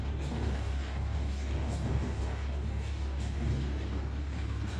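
Oliver tractor engine running steadily with a low hum, with rattling and clatter from the old square baler's mechanism hitched behind it.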